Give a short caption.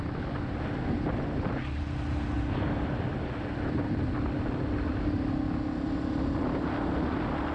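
Yamaha XT250's air-cooled single-cylinder engine running at a steady cruising speed, its pitch drifting only slightly, with wind noise on the microphone.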